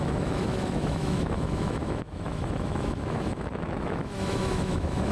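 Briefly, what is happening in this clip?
Multirotor drone's propellers and motors buzzing steadily, picked up by a camera on the drone itself, with a thin high whine over the noise.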